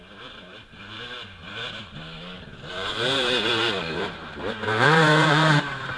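Dirt bike engine revving up and down in uneven bursts under throttle on a steep dirt climb. It builds to a loud, held high rev about five seconds in, then drops off sharply.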